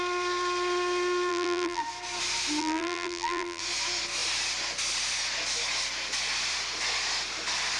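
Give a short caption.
Norfolk & Western steam locomotive's whistle.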